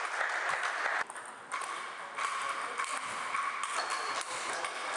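Ping-pong ball clicking sharply off sandpaper bats and the table in a rally, with more ball clicks from other tables, over a steady murmur of the hall.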